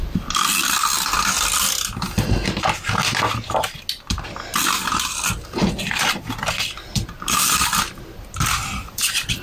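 Adhesive tape runner being rolled in repeated strokes over paper and card, with ratcheting clicks and scraping, mixed with paper being handled and pressed. The new roller runs out of adhesive by the end.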